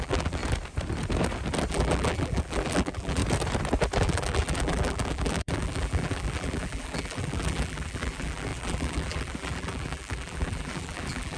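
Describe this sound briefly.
A wind-driven hailstorm with heavy rain: a dense, constant clatter of hailstones and rain pelting the ground.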